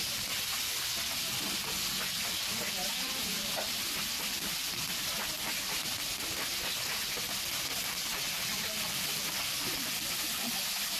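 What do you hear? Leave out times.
Fish fillets sizzling in hot oil in an aluminium wok, a steady frying hiss, with metal tongs touching the pan as the pieces are turned.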